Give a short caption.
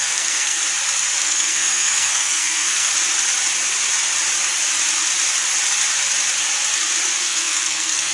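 Model electric train (a Microace N-gauge Odakyu 60000 MSE) running on the layout's track: a steady high hiss of wheels and motor.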